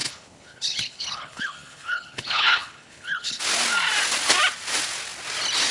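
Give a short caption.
Forest ambience.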